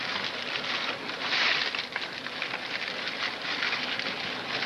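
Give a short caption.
Dry leaves crackling and rustling as hands fold and tie them around blocks of panela, with many small irregular crackles.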